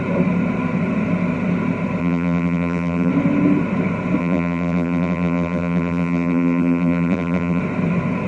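Steady machine hum holding several fixed pitches, like a fan running.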